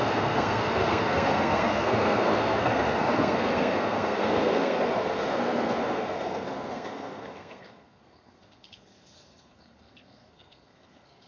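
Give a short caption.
A diesel train runs past loudly, its wheels clattering on the rails.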